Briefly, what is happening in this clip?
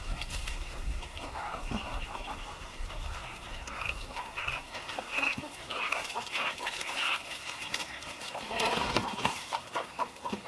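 Coturnix quail chirping and calling in many short, quick notes.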